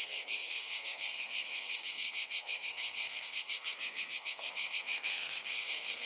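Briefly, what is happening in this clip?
A loud, steady chorus of insects shrilling in a high-pitched, rapidly pulsing drone, typical of a hot summer day.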